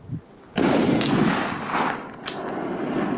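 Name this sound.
rifle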